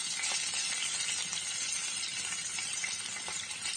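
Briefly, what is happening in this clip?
Nigella seeds and two green chillies sizzling in hot mustard oil in a frying pan: the tempering (phoron) frying, with fine crackles.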